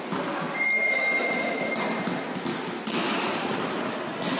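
A few separate volleyball thuds echoing around a large sports hall, the loudest about three seconds in.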